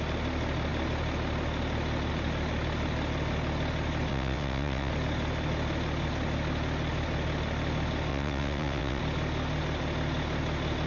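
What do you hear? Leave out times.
The diesel engine of a 2002 Mercedes-Benz Actros 3340 truck tractor idling steadily.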